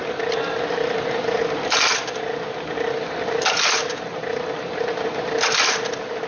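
Graphotype embossing machine running with a steady motor hum. It punches characters into a metal address plate: three loud clacking strokes about two seconds apart.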